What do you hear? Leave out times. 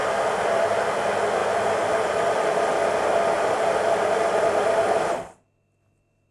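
Hand-held immersion blender running loud and steady at the bottom of a tall beaker of milk and refined oil, with a steady motor whine, emulsifying them into milk mayonnaise.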